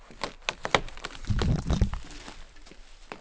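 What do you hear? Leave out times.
Sawn-through dead tree trunk cracking and splintering as it gives way: a run of sharp cracks and tearing wood fibres.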